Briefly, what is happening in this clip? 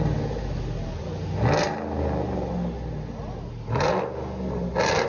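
5.7-litre Hemi V8 of a Ram 1500 running through a straight-piped dual exhaust, with muffler and resonators deleted and the factory catalytic converters kept. It idles and is given five quick throttle blips.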